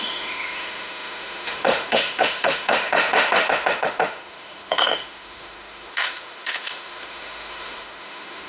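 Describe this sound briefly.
Hand-tool blows during building work.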